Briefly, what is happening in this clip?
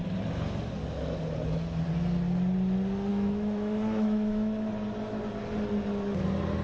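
Supercar engines running at low speed as cars pull through the street one after another.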